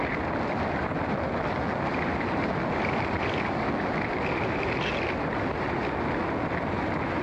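Steady tyre and wind noise of a car being driven, an even rumble and hiss with no distinct engine note.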